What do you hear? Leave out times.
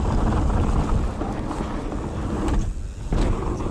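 Mountain bike running fast down a dry dirt trail: a steady rumble of tyres and rattling bike over the dirt, with wind on the microphone.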